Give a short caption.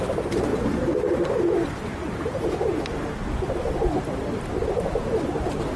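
Pigeons cooing in repeated, overlapping bouts.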